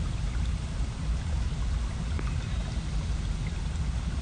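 Steady low rumbling noise with a faint hiss over it, and one faint click about two and a half seconds in.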